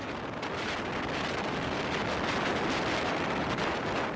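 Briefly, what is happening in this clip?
Wind rushing over a microphone held out of the open window of a moving passenger train, mixed with the train's running noise.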